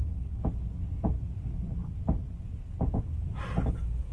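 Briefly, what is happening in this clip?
Train carriage rumbling along the track.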